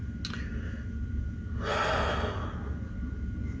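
A man with a head cold sighing, one soft breath out about two seconds in, after a faint click half a second in.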